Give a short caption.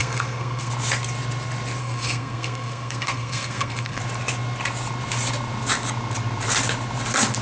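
Paper rustling and light clicks and taps as a rolled-paper double-barrel shotgun is handled and broken open at its hinge and closed again.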